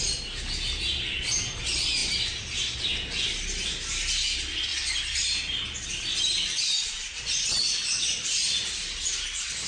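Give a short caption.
A large flock of budgerigars chattering and chirping loudly and without pause, with wings flapping now and then as birds fly in and out.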